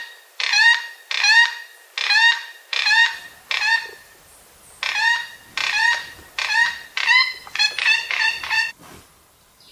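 Plate-billed mountain-toucan calling: a series of about fourteen loud, pitched calls, each rising slightly in pitch, repeated one to two a second and coming faster toward the end, stopping about eight and a half seconds in.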